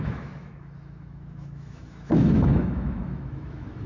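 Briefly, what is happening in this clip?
A 185 lb atlas stone being loaded to a 50-inch height.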